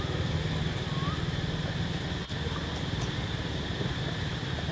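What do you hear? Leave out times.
Outdoor ambience.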